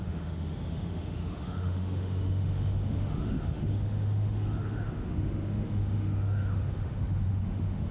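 Steady low rumble of city traffic, with a bird repeating a short whistled call about five times, each note rising then dropping, roughly every one and a half seconds.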